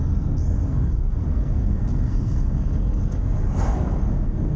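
Steady low rumble of a car's road and engine noise heard from inside the moving cabin, with a short louder noise about three and a half seconds in.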